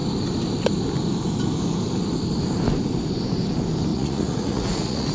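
Camping stove burner running steadily, a low even roar as it heats water to the boil, with a couple of light clicks near the start and about a second in.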